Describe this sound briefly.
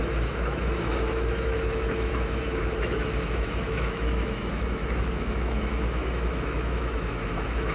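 Caterpillar hydraulic excavators' diesel engines running steadily under load.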